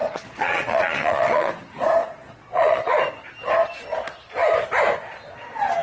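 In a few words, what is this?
dog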